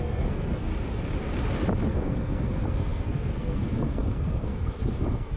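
Wind buffeting the microphone of a camera on a moving bicycle: a steady, loud, fluttering rumble.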